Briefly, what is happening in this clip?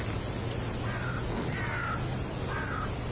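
A bird calling faintly.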